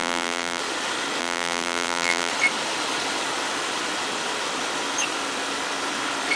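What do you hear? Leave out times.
Porsche Cayman race car's flat-six engine heard from inside the cockpit, accelerating hard out of a corner with its pitch rising and stepping between gears, over loud wind and road noise.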